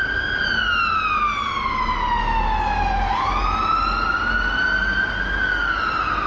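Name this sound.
siren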